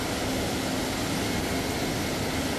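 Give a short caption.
Food-processing plant machinery running with a loud, steady drone, a low hum under it and a faint high whine.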